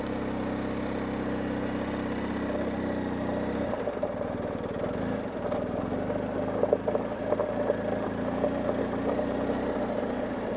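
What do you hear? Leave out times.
BMW R1250GS Adventure's boxer-twin engine running at low speed on a gravel forest road as the bike is turned around.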